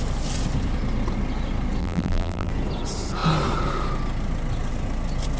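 A plastic shopping bag rustles briefly at the start, over a steady low rumble. A short louder noise comes about three seconds in.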